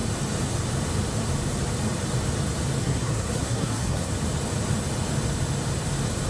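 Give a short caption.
Steady cabin noise inside the cockpit of a Cessna Citation Bravo descending on approach: a deep, even rush of airflow and its two Pratt & Whitney Canada PW530A turbofans, with a thin high whine over it.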